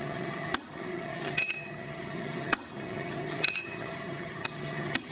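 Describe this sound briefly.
Blacksmith's hand hammer striking a hot steel tong blank on an anvil in irregular runs of blows, some leaving a short bright ring from the anvil. A steady hum runs underneath.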